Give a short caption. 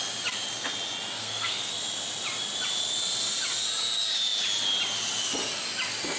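Small electric motor and propeller of a ParkZone Ultra Micro J-3 Cub radio-control plane whining at a high pitch in flight. The tone wavers up and down and swells louder several times.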